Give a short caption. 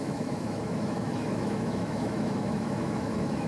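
Steady hum of distant road traffic, an even background rumble broken by a few brief gaps of silence, with a short thump a little after the first gap.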